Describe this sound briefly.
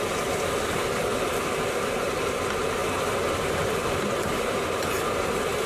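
Chicken vindaloo simmering in a pan on a gas hob at medium heat: a steady bubbling hiss.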